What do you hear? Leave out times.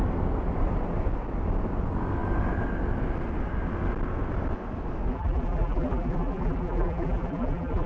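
Steady riding noise from a Honda Click scooter moving through traffic: the single-cylinder engine running at road speed under a constant low rush of wind and road noise on the handlebar-mounted microphone.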